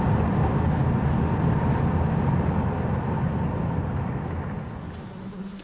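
Road and engine noise heard inside a moving vehicle's cabin: a steady low rumble that slowly fades out toward the end.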